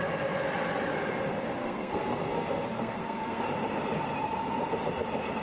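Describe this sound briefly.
CFL class 2200 double-deck electric multiple unit passing close by.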